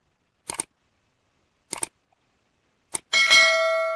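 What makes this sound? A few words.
bell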